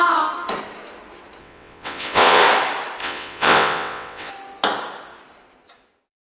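Dropped payphone handset swinging on its cord and clanking against the metal phone box and shelf. Four sharp knocks come about a second apart, the second the loudest, each ringing out in an echo.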